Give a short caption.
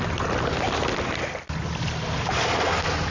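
Sail fabric rustling with small clicks as a sail is wrapped around a catamaran's mast.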